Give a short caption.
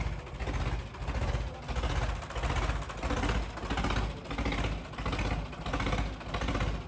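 Sonalika 35 tractor's diesel engine running hard while a rear tyre spins in place on concrete, scrubbing rubber off the tread in a deliberate burnout to wear the tyre down.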